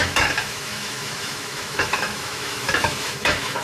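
French beans with minced pork and soybean paste sizzling as they are stir-fried in a wok, a spatula scraping through them with a few sharp knocks against the pan. Oil hisses steadily underneath, with a fish deep-frying in a second wok.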